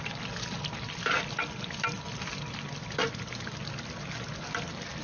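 A long metal ladle stirring thick curry in a large aluminium cooking pot: wet sloshing of the gravy, with about five short clinks as the ladle knocks against the pot.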